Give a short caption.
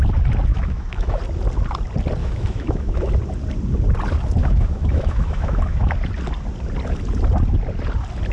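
Kayak paddling on a creek.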